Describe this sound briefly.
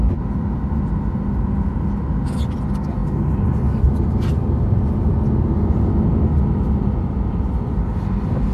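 Jet airliner cabin noise while taxiing: a steady engine hum over a low rumble from the wheels.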